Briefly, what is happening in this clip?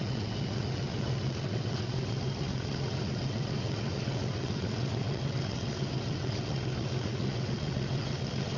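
Class 37 diesel locomotive's English Electric V12 engine running as it travels, heard from the nose of the locomotive with wind noise.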